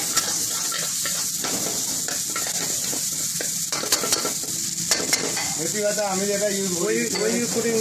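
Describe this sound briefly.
Chicken pieces sizzling in a hot steel wok over a gas flame while a metal ladle stirs and tosses them, scraping and clacking against the wok.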